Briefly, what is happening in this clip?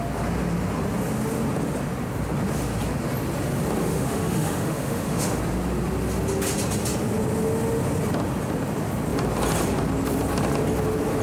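City bus diesel engine, the MWM engine of a Marcopolo Torino, running under way as heard from inside the passenger cabin, a steady rumble mixed with road noise.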